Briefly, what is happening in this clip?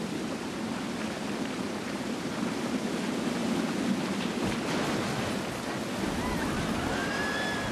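Steady rushing roar of a lahar, a volcanic mudflow of rain-soaked ash and debris, pouring through a channel.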